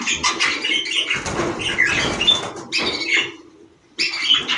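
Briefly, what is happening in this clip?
Caged canaries chirping and flapping their wings, mixed with short knocks and rattles as a hand works at a wire cage.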